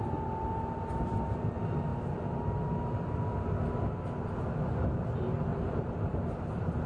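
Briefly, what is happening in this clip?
Duewag B80D light-rail car running, heard from inside the passenger compartment.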